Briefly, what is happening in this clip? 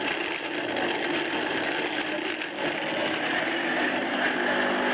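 Hand blender motor running on a chopper bowl attachment, its blade chopping chunks of beef, pork, onion and garlic into mince.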